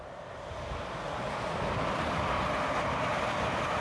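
ScotRail electric multiple-unit passenger train approaching and passing close by, its wheels running on the rails. The sound grows steadily louder over the first two seconds, then holds loud as the carriages go past.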